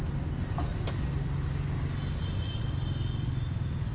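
Steady low rumble of street traffic with motorbikes and cars. A couple of sharp clicks come about a second in, and a faint high tone runs briefly near the middle.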